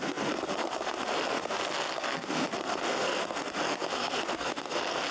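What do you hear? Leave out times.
Fireworks going off in a dense, unbroken barrage of rapid pops and crackles, with hissing as ground fountains spray and shells launch.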